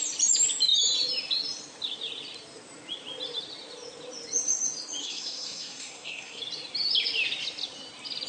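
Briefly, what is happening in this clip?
Songbirds chirping and trilling without a break, several calls overlapping, over a faint steady background noise.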